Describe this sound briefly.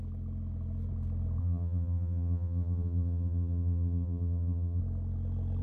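Car engine idling with its muffler removed, a steady, loud low exhaust drone at the tailpipe.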